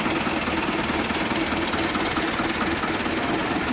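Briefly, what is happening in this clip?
Tractor diesel engines running steadily at close range, from a Massey Ferguson 385 4x4 and a New Holland 70-56, with an even, low, rhythmic diesel clatter.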